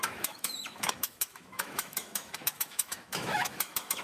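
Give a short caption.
A hand-operated cable come-along being ratcheted under heavy load as it winches a big log along.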